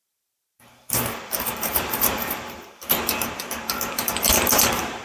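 Gloved hands tossing and mixing stir-fried noodles in a plastic bowl: two spells of rapid clicking and crinkling, the second louder, with a short pause between them.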